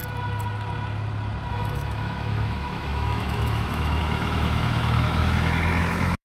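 A car drives past on the street, its engine rumble building toward the end. During the first few seconds a long, steady tone sounds in the background and fades away. The sound cuts off suddenly near the end.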